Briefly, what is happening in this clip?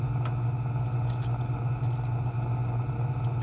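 Air-conditioner condensing unit running with a steady, loud low hum. A few light clicks and knocks sound over it now and then.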